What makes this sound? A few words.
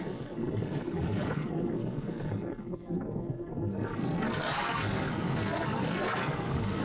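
water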